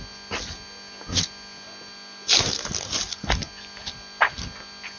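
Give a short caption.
Irregular rustles and crunches of footsteps on dry leaf litter, over a steady electrical hum.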